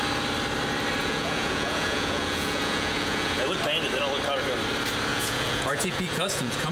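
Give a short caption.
A vehicle engine running steadily, with indistinct voices talking over it at times.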